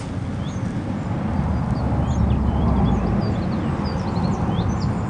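Small birds chirping and twittering in the background over a low steady rumble of wind, which swells briefly near the middle.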